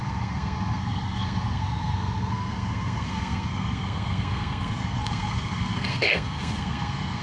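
Combine harvester running steadily in the wheat field, a constant low engine drone. About five and a half seconds in, a brief loud cry cuts across it once.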